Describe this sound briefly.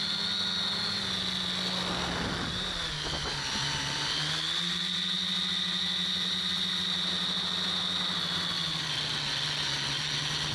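Electric motors and propellers of a HobbyKing Dead Cat FPV quadcopter whining in flight, heard through its onboard camera. The pitch steps up and down as the throttle changes.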